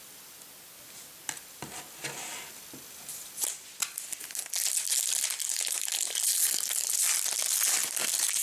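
Foil wrapper of a Topps Chrome trading-card pack crinkling as it is opened by hand and the cards are pulled out. A few sharp crackles come first, then from about halfway the crinkling turns loud and continuous.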